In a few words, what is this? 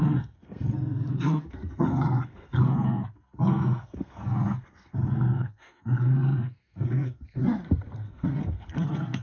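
dog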